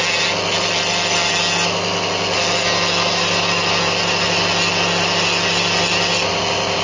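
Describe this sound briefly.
Dremel rotary tool running at high speed with a sanding bit, grinding hardened polyurethane glue off a plastic model coach side. A steady motor whine runs under a rasping grind that eases briefly a few times as the bit's contact with the plastic changes.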